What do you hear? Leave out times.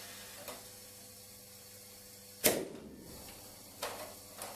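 Scattered knocks and clicks from a homemade chain-reaction machine running.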